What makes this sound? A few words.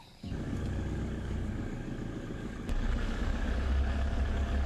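car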